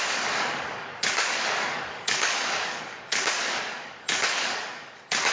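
Baikal MP161-K semi-automatic .22 LR rifle firing six shots at a steady pace of about one a second. Each crack is followed by a long echoing decay.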